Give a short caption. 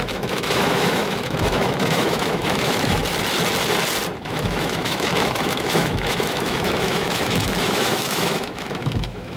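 Heavy wind-driven rain from a severe thunderstorm squall line pelting a car, heard from inside as a loud, steady rush with many sharp drop impacts on the glass.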